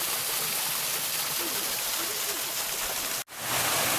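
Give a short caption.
Small waterfall splashing down a rock face, a steady rushing of water.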